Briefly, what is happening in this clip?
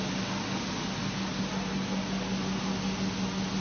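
Puffed-rice (muri) roasting machine with a rotating drum running, giving a steady loud hum under a rushing hiss.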